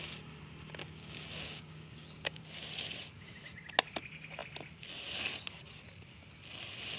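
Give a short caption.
Soft plastic nursery pot being handled and turned on a tiled floor: repeated bursts of scraping and crinkling.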